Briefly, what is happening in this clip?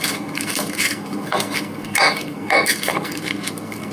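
A knife cutting into a foil-wrapped baked tomato and cheese in a ceramic dish: about eight short scrapes and clicks of metal on foil and dish at irregular intervals.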